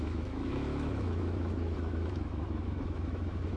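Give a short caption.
Suzuki DR-Z400SM's single-cylinder four-stroke engine running as the motorcycle rides a rough dirt track.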